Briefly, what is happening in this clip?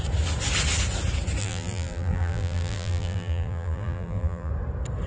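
A freshly dug coin rubbed briskly against a trouser leg to clean off soil.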